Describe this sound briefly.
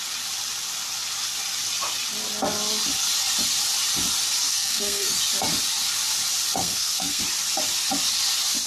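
Chicken, carrot strips and green vegetables sizzling as they are stir-fried in a non-stick pan, with a utensil knocking and scraping against the pan.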